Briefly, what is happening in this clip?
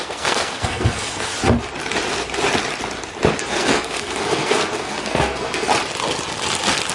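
Plastic shipping packaging crinkling and rustling as it is handled by hand: inflated air-pillow cushioning and a clear plastic poly bag. The sound comes in irregular crackling bursts.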